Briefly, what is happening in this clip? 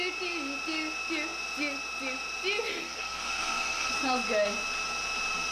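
Electric stand mixer running steadily with a high whine.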